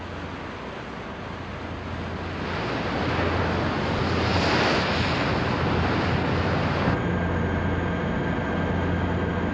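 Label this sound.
ship at sea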